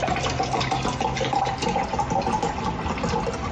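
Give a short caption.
Water poured from a plastic bottle into a Nespresso coffee machine's clear plastic water tank, splashing and gurgling as the tank fills.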